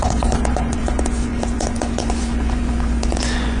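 Hard, irregular taps on an eyeglasses case: quick sharp clicks, several a second, densest in the first second, thinning in the middle and picking up again near the end.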